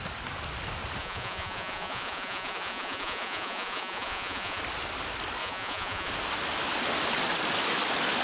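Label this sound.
river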